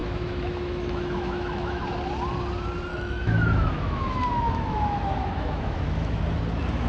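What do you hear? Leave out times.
Emergency vehicle siren over street and traffic noise.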